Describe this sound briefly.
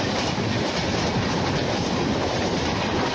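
Indian Railways Kerala Express, hauled by a WAP-7 electric locomotive, approaching at speed and growing louder.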